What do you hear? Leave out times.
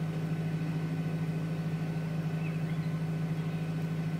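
Steady low hum in the room.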